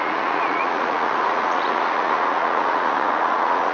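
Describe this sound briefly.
Steady outdoor traffic noise, a smooth hiss that swells and eases slowly.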